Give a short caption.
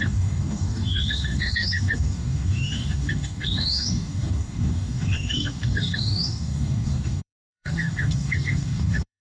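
Bird calls repeated over and over.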